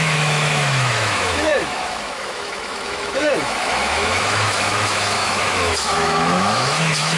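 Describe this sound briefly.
Car petrol engine running with the intake hose off its freshly cleaned throttle body.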